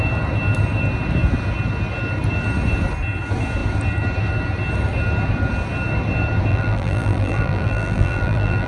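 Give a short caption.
Wind buffeting the microphone in strong gusts, over the faint sound of a commuter train approaching in the distance.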